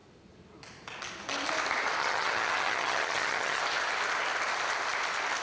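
Church congregation applauding: a few scattered claps about half a second in, quickly swelling into full, steady applause.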